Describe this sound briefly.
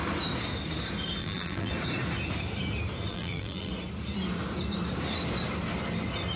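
Freight tank cars rolling past at close range: steady steel-wheel-on-rail rumble with knocks over the rail joints and short, faint high-pitched wheel squeals.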